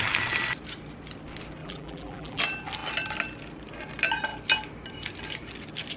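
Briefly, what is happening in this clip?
A frying pan of clams and tofu noodles in broth, bubbling and sizzling vigorously over high heat, with small pops and crackles.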